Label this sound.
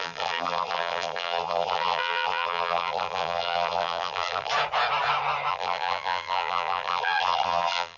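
goose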